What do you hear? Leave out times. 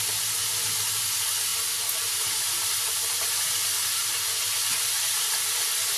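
Namak para dough pieces deep-frying in a wok of hot oil: a steady sizzle with fine bubbling.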